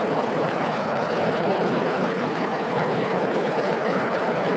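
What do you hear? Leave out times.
Steady rushing noise of surf breaking on the shore, mixed with wind.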